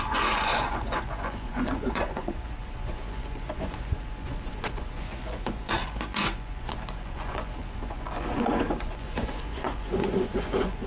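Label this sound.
sewing machine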